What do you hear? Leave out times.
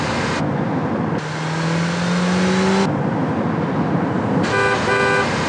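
Car engines revving and pulling away as cars speed along a road, with rising and falling engine pitch.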